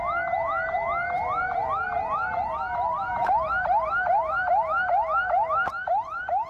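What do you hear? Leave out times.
Police vehicle sirens on a slow-moving convoy.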